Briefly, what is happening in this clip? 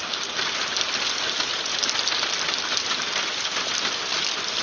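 Steady rain falling, an even dense patter of drops that holds at the same level throughout.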